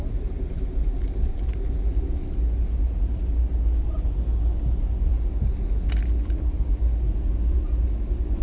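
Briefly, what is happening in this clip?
Steady low rumble of a moving passenger train heard from inside the coach.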